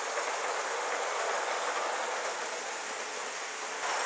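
Gauge 1 live-steam model tank locomotive running with a train of coaches: a steady rushing noise of the engine and wheels on the metal track, rising slightly about four seconds in.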